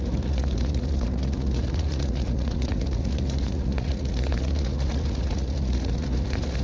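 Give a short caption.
Steady road and engine noise heard inside a car cruising on a highway, a constant low rumble without change.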